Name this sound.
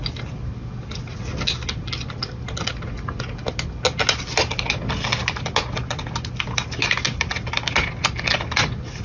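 computer mouse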